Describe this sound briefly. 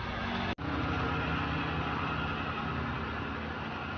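A steady engine drone, carrying on throughout.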